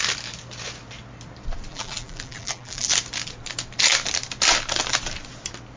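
Foil trading-card pack wrapper crinkling as it is opened and the cards inside are handled, in a run of short rustling bursts, the loudest about four to five seconds in.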